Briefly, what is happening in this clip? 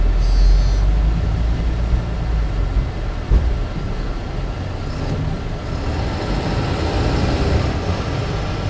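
Mercedes-Benz Citaro C2 LE city bus with a Voith automatic gearbox, its diesel engine running steadily.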